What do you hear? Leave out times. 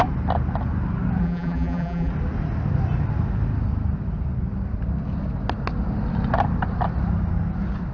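Scattered sharp clicks and knocks from handling plastic parts and the camera while working on an e-bike's rear body, over a steady low hum.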